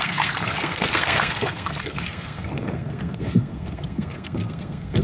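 Wind rushing over the microphone and water splashing against a small boat, with a couple of sharp knocks near the end.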